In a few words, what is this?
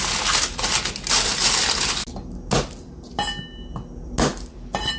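knife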